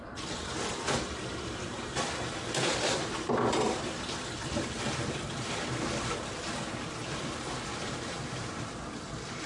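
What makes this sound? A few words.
pots and pans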